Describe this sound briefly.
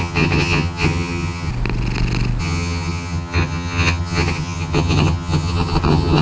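Domestic cat purring steadily and continuously.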